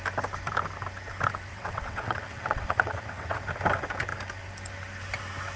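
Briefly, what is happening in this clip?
Irregular small clicks and knocks of plastic fairing parts and fasteners being handled as the side fairing panel of a Yamaha Tracer 700 motorcycle is unclipped and taken off.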